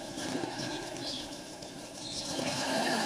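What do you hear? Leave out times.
Six-cylinder petrol engine of a 1965 Bedford J5L tip truck running as the truck drives slowly closer.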